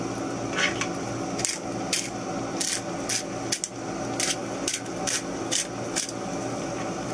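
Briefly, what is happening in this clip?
Kitchen utensils clicking and tapping against a bowl and cutting board as salsa is prepared, over a steady background hum.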